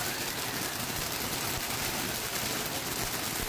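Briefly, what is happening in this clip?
Multi-jet ground fountain firework spraying sparks: a steady, loud hiss thick with fine crackling.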